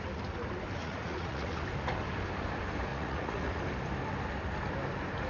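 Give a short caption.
Boat engine running at low speed with a steady low rumble that slowly grows louder, mixed with wind and water noise.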